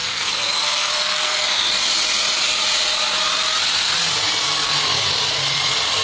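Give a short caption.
Handheld electric sander running continuously against the wooden slats and frame of a partition.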